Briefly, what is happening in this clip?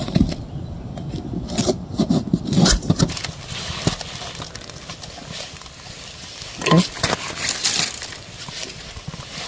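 Sticks and kindling being worked and handled for a fire lay.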